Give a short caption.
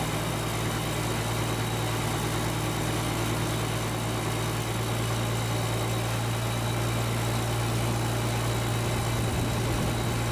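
Ford TW25 tractor's six-cylinder turbo diesel idling steadily with the exhaust removed, so it runs straight out of the turbocharger, with a steady high whistle over the engine note. The turbo is worn and due for reconditioning.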